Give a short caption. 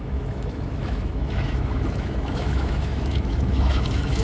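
Water ambience, lapping and trickling with a low rumble underneath, fading in slowly from silence.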